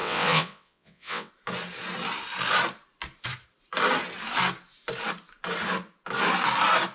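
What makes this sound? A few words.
drywall knife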